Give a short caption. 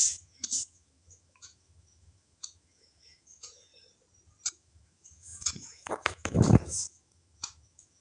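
Metal spatula clicking and scraping against a pan while stirring thick spice paste as it fries down. The clicks come irregularly.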